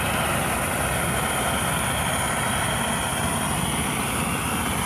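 Handheld gas blowtorch on a small canister, burning with a steady, even rushing hiss as it singes the skin of a raw pig's leg.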